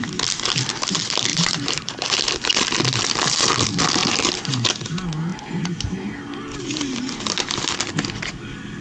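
Foil wrapper of a trading-card pack being torn open and crinkled by hand: dense crackling, loudest in the first half, then softer scattered crinkles as the pack is peeled back.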